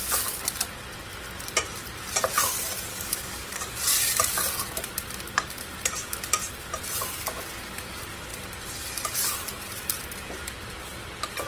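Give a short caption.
Pork sizzling in a nonstick pot.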